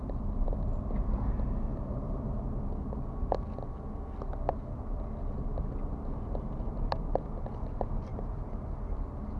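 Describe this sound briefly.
Car driving, heard from inside the cabin: a steady low rumble of engine and road, with irregular clicks and knocks scattered through it.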